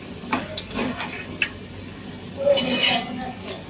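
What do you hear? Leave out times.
A perforated steel skimmer clinking and scraping against a steel pot as fried peyaju are lifted out of hot oil, in irregular knocks and clusters of clinks.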